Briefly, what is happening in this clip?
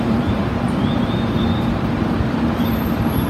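Steady station-platform ambience.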